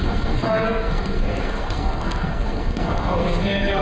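Voices shouting in a large, echoing gymnasium during a wrestling bout, with light thumps and scuffs of the wrestlers' feet on the mat.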